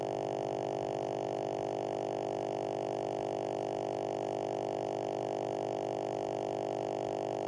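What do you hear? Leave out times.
Steady buzzing drone from a laptop that has crashed to a Windows blue screen: the frozen sound card keeps repeating its last scrap of audio as one unbroken tone.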